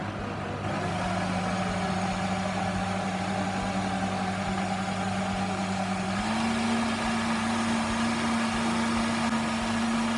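NutriBullet full-size blender running at speed, blending banana, orange, leafy greens and water into a smoothie. The steady motor hum dips slightly in pitch about half a second in and steps up a little just past halfway.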